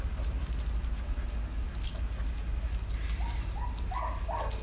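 A dog whining in a run of about five short calls from about three seconds in, over scattered light clicks and metallic jingling.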